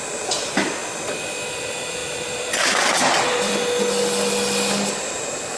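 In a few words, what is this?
roll forming machine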